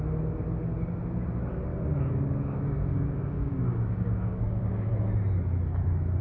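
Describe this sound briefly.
Low, steady hum of an engine whose pitch drifts slowly up and down.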